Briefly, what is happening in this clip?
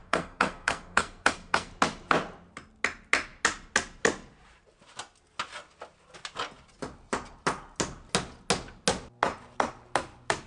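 Hammer driving nails into wooden boards.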